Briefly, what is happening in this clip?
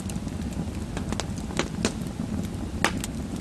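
Wood campfire crackling: irregular sharp pops and snaps of burning wood, a few of them much louder than the rest.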